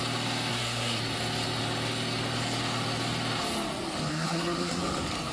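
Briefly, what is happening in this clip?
John Deere 848H skidder's diesel engine under load, its pitch rising and falling again and again as the throttle is worked.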